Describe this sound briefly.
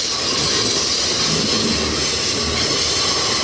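Loaded iron-ore gondola wagons rolling past on a curve, steel wheels squealing against the rails with a steady rumble and hiss.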